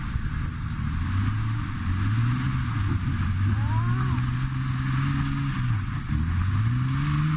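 Toyota LandCruiser four-wheel drive's engine working under load as it crawls up a steep rocky, rutted climb. The revs rise about two and a half seconds in, drop back briefly about six seconds in, then rise again.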